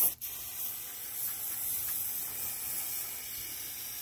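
Aerosol can of brake cleaner spraying onto a drum brake backing plate, a steady hiss with one brief break about half a second in.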